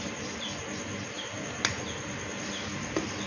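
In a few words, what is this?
bird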